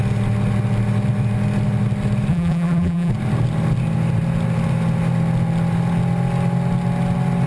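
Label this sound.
boat engine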